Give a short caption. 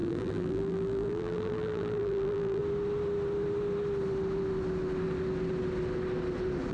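FPV quadcopter's brushless motors and propellers whining in flight, heard from the onboard camera.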